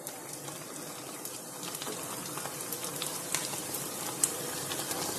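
Malpuas frying in hot desi ghee: a low, steady sizzle with scattered small crackles.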